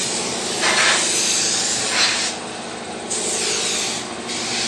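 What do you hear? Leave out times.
Compressed air hissing loudly from a hand-held air line over an engine bay, with a steady low hum underneath.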